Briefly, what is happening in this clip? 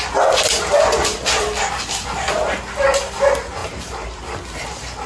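Puppies yipping and whimpering in short, scattered calls as they crowd around an adult dog.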